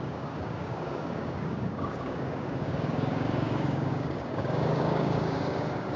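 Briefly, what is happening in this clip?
Street traffic noise.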